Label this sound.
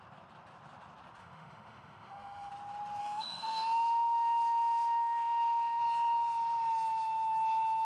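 steam train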